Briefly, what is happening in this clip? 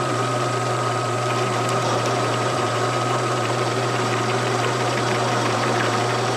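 Vertical milling machine running.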